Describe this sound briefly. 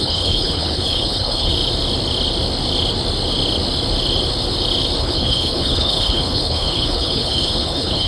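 A night chorus of insects: steady, high, cricket-like chirping with a regular pulse. No owl calls stand out.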